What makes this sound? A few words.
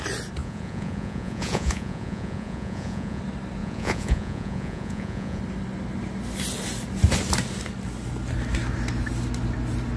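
mechanical hum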